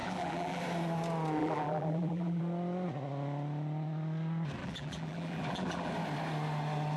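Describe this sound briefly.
Ford Focus RS WRC 07 rally car's 2.0-litre turbocharged four-cylinder engine driven hard.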